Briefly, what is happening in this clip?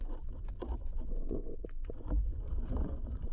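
Action camera in its waterproof housing carried into the sea by a spearfisher.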